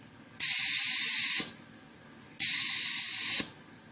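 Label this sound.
air valve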